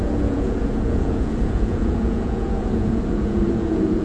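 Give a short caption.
Tram interior.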